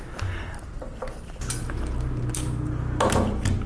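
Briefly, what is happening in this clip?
Ratcheting crimper being squeezed shut on an open-barrel spade terminal: several separate, irregularly spaced metal clicks.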